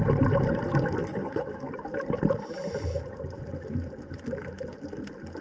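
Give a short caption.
Muffled water noise recorded underwater.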